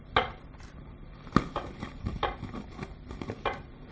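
Kitchen knife cutting Granny Smith apple on a plastic cutting board: a run of irregular taps, with two sharper knocks among them.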